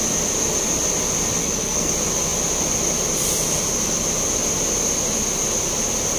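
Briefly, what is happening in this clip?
Heavy diesel machinery running steadily during a crane lift of a 24-ton excavator, a low rumble with a constant high-pitched whine.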